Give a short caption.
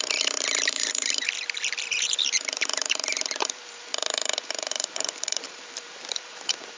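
A log being split lengthwise with a homemade long-handled tool, a leaf-spring blade lashed to a wooden handle: irregular bursts of wood crackling, fibres tearing and splinters snapping.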